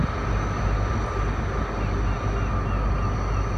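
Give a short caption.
South Western Railway Class 159 diesel multiple unit pulling away from the platform, its engine and transmission whine fading gradually as it draws off. A steady low diesel rumble continues underneath.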